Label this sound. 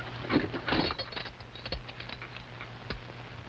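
handling noise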